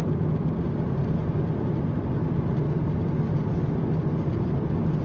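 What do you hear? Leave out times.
Steady cabin noise inside an Airbus A350-900 in flight: a low drone of airflow and Rolls-Royce Trent XWB engines heard through the fuselage, with no change in pitch or level.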